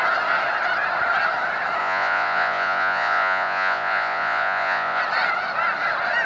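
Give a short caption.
A large flock of snow geese honking in a dense, unbroken chorus as the flock takes off and flies over the marsh.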